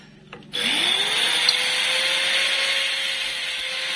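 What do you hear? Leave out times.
Light metal clicks and rubbing as a brake caliper is fitted against a steel disc.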